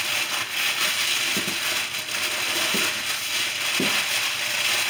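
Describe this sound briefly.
Aluminium foil crinkling and rustling continuously as it is wrapped and pressed around a lamb shoulder, with a few sharper crackles.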